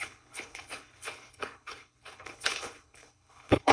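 Tarot cards being shuffled in the hands: a quick, irregular patter of light card clicks, with a louder knock near the end as the deck is tapped on the table.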